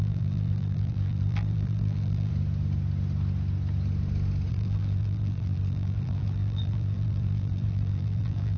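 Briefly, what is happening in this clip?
Chevrolet Silverado pickup's 5.7-litre V8 idling with a steady, even drone.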